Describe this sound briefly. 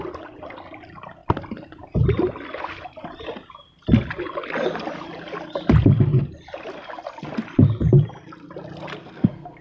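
A small wooden boat being paddled on a river: irregular splashes of the paddle in the water, with sharp knocks now and then.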